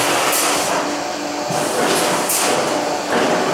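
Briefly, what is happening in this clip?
Injection molding machines running on a power-cord molding line.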